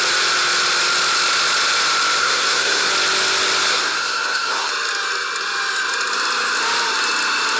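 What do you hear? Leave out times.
Stadium Super Truck racing flat out, heard from inside the cab. The engine and drivetrain make a steady, loud whine over road and wind noise, and the pitch rises and falls now and then with the throttle.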